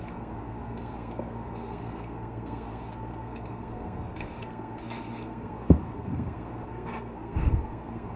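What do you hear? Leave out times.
Aerosol spray-paint can spraying in short hissing bursts that stop and start again many times, with a few sharp knocks in between.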